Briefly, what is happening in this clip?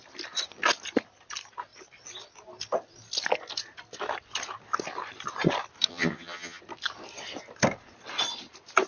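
Eating sounds of people eating rice and chicken by hand: irregular soft chewing, mouth clicks and smacks, scattered through the whole stretch.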